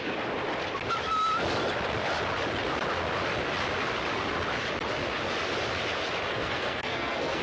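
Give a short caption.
Old black-and-white film soundtrack of a steam train running and a train being derailed: a loud, dense, unbroken rush of noise.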